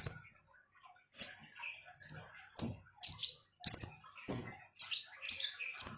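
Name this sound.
sunbird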